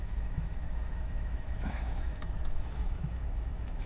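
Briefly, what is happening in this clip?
Plastic wiring connectors and a gauge cluster being handled and clipped into a truck dashboard.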